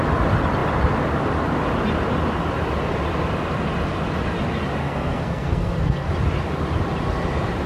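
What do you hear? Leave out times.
A road vehicle passing.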